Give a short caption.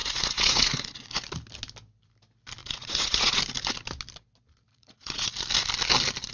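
Cellophane wrappers of trading-card packs being torn open and crinkled.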